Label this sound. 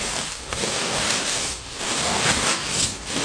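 footsteps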